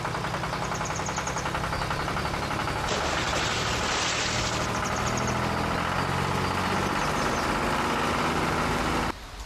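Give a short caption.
A heavy vehicle engine running.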